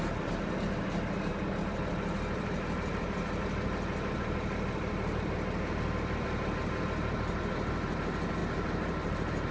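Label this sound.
tractor engine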